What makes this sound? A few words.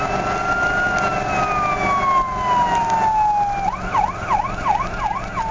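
siren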